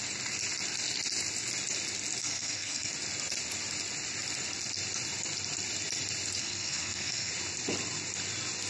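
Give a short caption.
Batter-coated paneer bread pakoras sizzling steadily as they deep-fry in hot oil in an aluminium kadai.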